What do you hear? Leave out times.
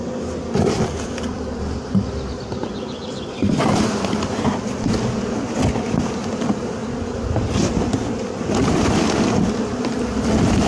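A mass of honeybees buzzing in a steady hum, the sound of a colony freshly shaken out of a box during a transfer into a hive.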